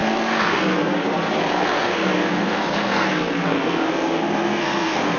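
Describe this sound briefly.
410 sprint cars' V8 engines at racing speed, loud, the pitch rising and falling over and over as the cars accelerate and back off around the track.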